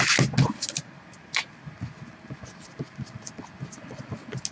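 Hard plastic trading-card holders clacking and scraping as they are set down on a table, loudest in the first second, followed by a single click and then scattered light ticks.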